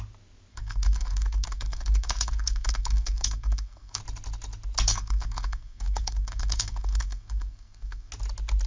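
Typing on a computer keyboard: a quick, uneven run of keystrokes starting about half a second in, with a short pause about three and a half seconds in, each stroke carrying a dull low thump.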